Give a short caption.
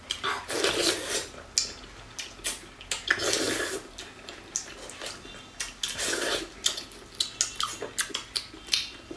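Close-miked eating of fatty braised pork: wet chewing, lip-smacking and slurping, with squelches of gloved hands tearing the meat. They come as irregular clicks with a handful of louder wet smacks.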